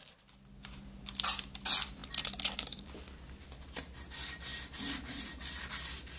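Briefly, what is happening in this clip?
A sanding block rubbed back and forth over a freshly painted pressed-steel toy part, wet-sanding the paint.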